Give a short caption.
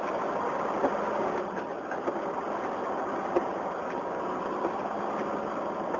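Hail and rain pelting down as a steady noise, with scattered sharp hits of hailstones striking.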